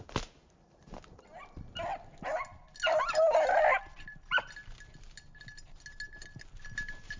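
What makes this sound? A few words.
dog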